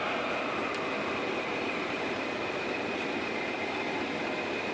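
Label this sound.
diesel locomotive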